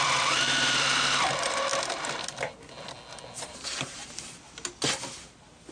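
Electric sewing machine stitching a hem in one short run of about a second and a half, its motor pitch rising as it speeds up, then tailing off. A few light clicks follow.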